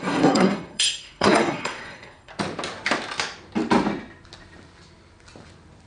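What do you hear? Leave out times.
A Honda HRX217 walk-behind mower being tipped onto its side on a concrete floor.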